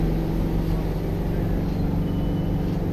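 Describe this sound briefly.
A steady low hum, with a few faint metallic scrapes and clicks as the steel lid of a chakli press is screwed shut.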